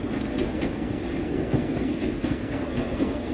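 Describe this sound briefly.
Passenger coaches of a train rolling past, wheels clattering steadily over rail joints.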